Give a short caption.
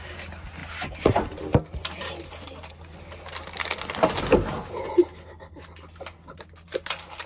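Plastic candy wrapper crinkling and tearing, mixed with clicks and knocks of a phone being handled close to the microphone.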